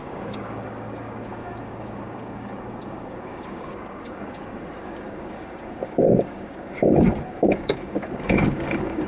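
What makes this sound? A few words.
turn signal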